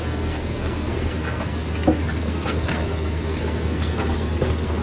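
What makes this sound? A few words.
boat ambience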